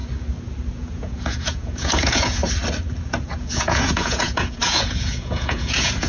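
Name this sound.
paper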